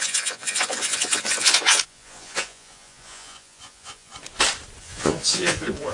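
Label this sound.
drawknife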